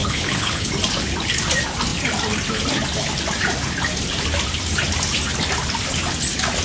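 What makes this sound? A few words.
trickling water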